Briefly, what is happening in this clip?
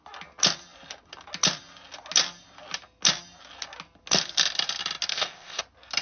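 A Showa-era Yonezawa Kamen Rider toy pachinko board being played by hand.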